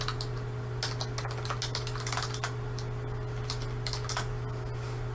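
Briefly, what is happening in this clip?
Computer keyboard typing: faint runs of quick key clicks broken by short pauses, over a steady low hum.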